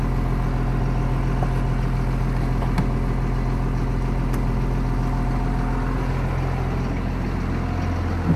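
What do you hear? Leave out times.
1996 Blue Bird school bus engine idling steadily, heard from the driver's seat inside the bus.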